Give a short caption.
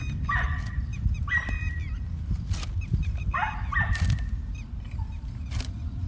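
An animal giving a run of about seven short, high calls, over a steady low rumble and a few sharp snaps from green fodder stalks being pulled and cut by hand.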